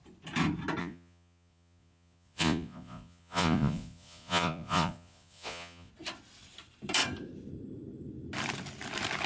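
A portable butane camp stove being handled and lit, with a series of sharp clicks and knocks. Its burner then runs with a steady low hiss, and near the end a bag of frozen chicken and penne is tipped into the frying pan with a loud rattling rush.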